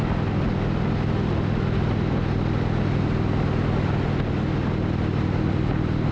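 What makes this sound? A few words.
motorcycle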